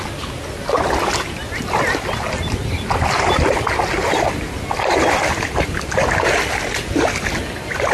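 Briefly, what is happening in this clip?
Feet wading through a shallow, muddy stream.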